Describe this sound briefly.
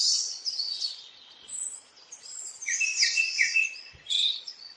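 Small songbirds chirping and singing in runs of quick, high notes, phrase after phrase with short pauses between.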